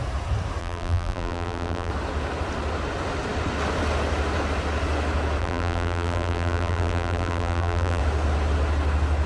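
Sea water washing and swirling in over rocks along a rocky volcanic shore, with a steady low rumble underneath.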